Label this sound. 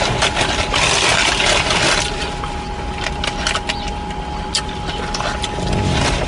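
food packaging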